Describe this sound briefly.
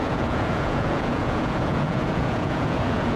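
Boeing 757-200F freighter's twin jet engines running through a landing approach, touchdown and roll-out.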